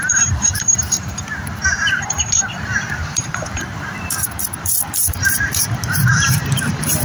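Birds calling repeatedly in short calls. About four and a half seconds in, scratchy scrubbing and clicks as a toothbrush works over a metal shoe buckle.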